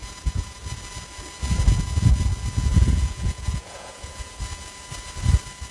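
Low, uneven rumbling on a phone's microphone outdoors, strongest from about one and a half to three seconds in, over a faint steady high-pitched tone.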